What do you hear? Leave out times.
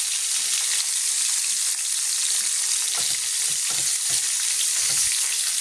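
Whole small catfish sizzling loudly in hot oil in a frying pan.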